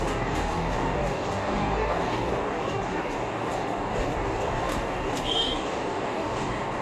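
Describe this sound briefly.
Steady rumbling background noise.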